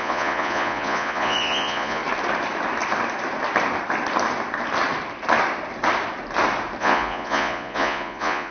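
Audience applause in a concert hall that turns into rhythmic unison clapping, about two claps a second, some four and a half seconds in.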